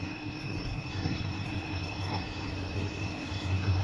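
Diesel locomotive approaching at the head of a passenger train, its engine a steady low hum with a steady high whine over it.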